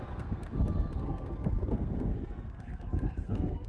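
Voices shouting and calling out across an outdoor soccer pitch during play, with a heavy low rumble of wind on the microphone and scattered light knocks.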